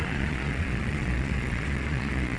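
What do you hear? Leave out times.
Steady outdoor noise of wind on the microphone mixed with road traffic, a low rumble with no distinct events.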